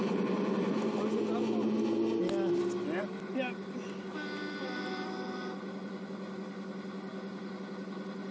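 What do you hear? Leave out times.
Gauge 1 model locomotives running on a garden railway. First a small tank engine passes close by.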